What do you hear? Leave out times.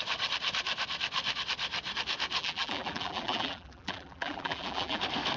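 A Jiffy Pop foil pan shaken back and forth over a campfire, making a continuous scraping rattle.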